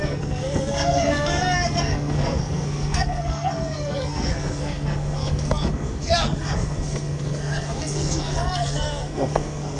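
Boat engine running steadily at low speed with a continuous hum, and several people's voices calling out over it.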